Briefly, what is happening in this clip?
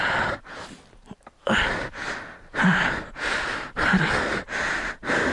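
A man panting hard and fast, close to the microphone, with a short grunt caught in some of the breaths: out of breath from heavy exertion.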